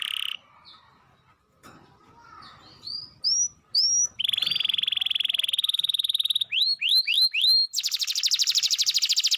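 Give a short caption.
Domestic canary singing loudly in long phrases with short pauses. The phrases mix quick rising chirps, long even rolling trills, runs of sweeping notes and very fast high buzzy trills.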